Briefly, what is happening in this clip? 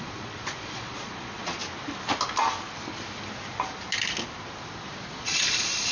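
Aerosol spray-paint can rattling in short bouts as it is shaken, the mixing ball clicking against the metal, with a few scattered knocks between.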